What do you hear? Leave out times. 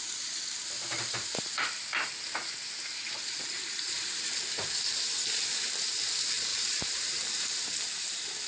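Sliced onions and garlic sizzling in hot oil in an aluminium pot, frying toward light golden.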